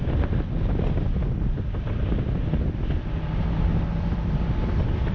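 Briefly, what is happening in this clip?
Wind buffeting the microphone of a camera mounted on the bonnet of a moving car, over the running of the Mazda MX-5 NB's four-cylinder engine through its K&N intake.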